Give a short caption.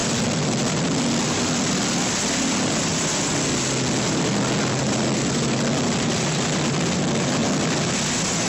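Race car engines of a pack of cars racing around an oval track, loud and steady throughout.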